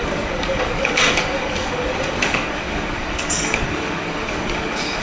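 Parts of a Mechanix metal construction kit, metal strips and plastic plates, clicking and clinking as they are picked from and set back into the plastic tray: a sharp click about half a second in, a lighter one a little later, then a short ringing metallic rattle.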